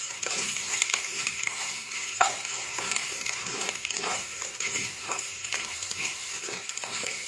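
Tadka of mustard seeds, curry leaves and green chillies sizzling in hot oil in a nonstick pan, stirred with a wooden spatula that scrapes and taps against the pan. There is a sharp click just after it starts.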